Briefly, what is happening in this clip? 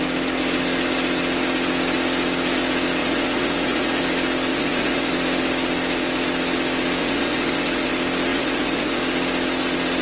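Drywall texture hopper gun spraying orange peel texture: a steady hiss of compressed air and mud, with a steady machine hum underneath.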